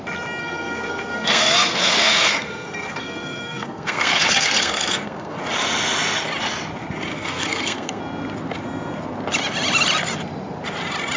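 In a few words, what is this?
RC car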